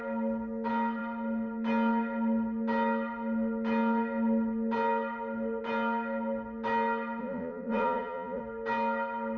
essen, old catholic church, bells
and last not least the number four.
Big thanks to Mrs.Weyerer-Reimer for ringing them for me.
Projekt - Klangpromenade Essen - topographic field recordings and social ambiences
Essen, Germany, 10 June 2011